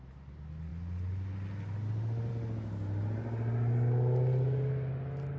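Toyota Celsior (30-series) V8 exhaust through an aftermarket loop muffler and straight center pipe, the car accelerating past and away. The engine note rises in pitch, dips briefly near the middle and climbs again, growing louder to a peak about three and a half to four and a half seconds in.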